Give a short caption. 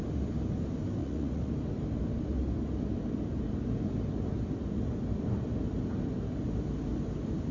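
Automatic tunnel car wash machinery running, a steady low rumble heard muffled from inside the car's cabin.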